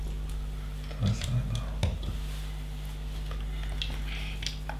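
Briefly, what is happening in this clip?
Loose plastic LEGO bricks clicking and clattering as hands rummage through a pile of pieces and press bricks onto a build, with scattered sharp clicks throughout.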